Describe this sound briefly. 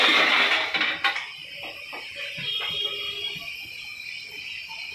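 Kitchenware being handled on a counter: soft knocks and taps of dishes being moved.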